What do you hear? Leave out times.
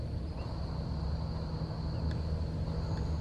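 Wind buffeting the microphone in a loud, uneven rumble, over a steady high-pitched insect drone.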